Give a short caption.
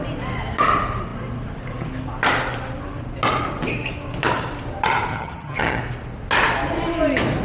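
Pickleball rally.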